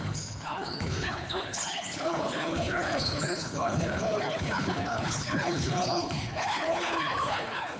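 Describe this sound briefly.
Basketball game in a large gym: a basketball bouncing on the hardwood court as players dribble and run, with voices of players and spectators calling out over it, echoing in the hall.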